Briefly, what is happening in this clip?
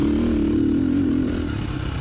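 KTM 350 XCF dirt bike's single-cylinder four-stroke engine running under load, its revs rising and falling as it is ridden, with a few short knocks along the way.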